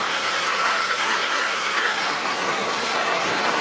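Freshly rebuilt engine of a 1987 Jaguar running at a steady idle just after its first start.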